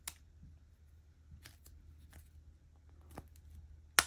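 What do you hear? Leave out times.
Small plastic toy crib pieces being handled and fitted together: scattered light clicks and taps.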